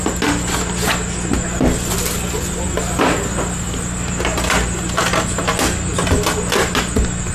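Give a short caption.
Scattered clicks and taps of a cardboard product box and a metal card tin being handled on a table, over a steady electrical hum.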